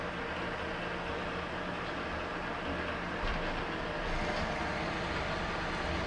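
Metal lathe running steadily while a single-point threading tool cuts a 14-pitch thread on a hydraulic cylinder piston rod, with oil on the cut. Low thumps sound about three and a half seconds in and again near the end.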